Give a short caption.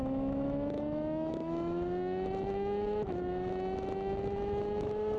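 Honda CBR600RR inline-four sport-bike engine through a Two Brothers aftermarket exhaust, ridden along a road. The engine note climbs and falls with the throttle and steps sharply several times as gears change.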